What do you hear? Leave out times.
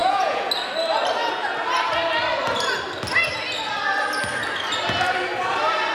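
Many overlapping voices of spectators and players, none clear enough to make out, echoing in a large gymnasium, with a basketball bouncing on the hardwood floor.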